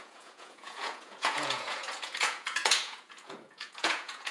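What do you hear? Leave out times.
Packaging being opened by hand: a cardboard box and a plastic tray crinkling and crackling.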